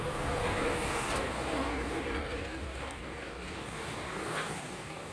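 A road vehicle's engine passing on the street: a steady hum that swells about a second in, then fades.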